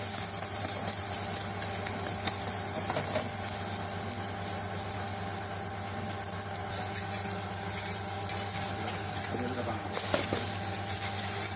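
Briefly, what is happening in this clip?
Egg omelette sizzling in a hot frying pan, with a few sharp taps and scrapes of a spatula against the pan, over a steady hum.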